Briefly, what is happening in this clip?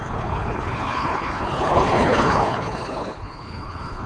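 Porsche 99X Electric Formula E car's electric drivetrain whining, rising in pitch as it accelerates.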